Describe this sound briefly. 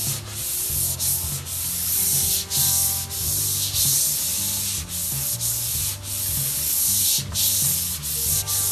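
A hand-held pad rubbed back and forth over a wooden tabletop, making a steady scrubbing hiss in repeated strokes with brief breaks between them.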